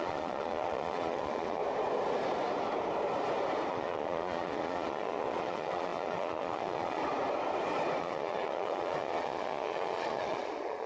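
Steam-hauled passenger train passing close at speed: a steady loud rush of coach wheels running on the track, easing off slightly near the end.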